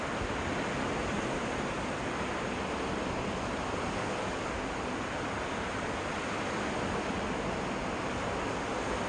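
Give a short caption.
Waves washing onto a freshwater lake beach in a steady surf, swelling a little louder now and then as larger waves come in.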